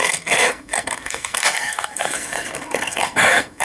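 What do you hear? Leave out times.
Scissors cutting through folded thin copy paper in a run of short, irregular snips, with the paper rustling as it is turned along the curve.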